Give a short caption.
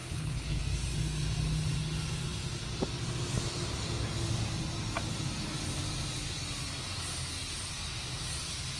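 Steady hissing background noise over a low hum.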